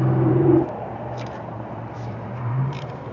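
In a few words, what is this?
engine hum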